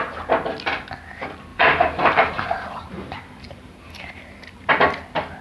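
Open-mouthed chewing of a large wad of chewing gum: irregular wet smacking sounds, the loudest about one and a half seconds in and again about four and a half seconds in.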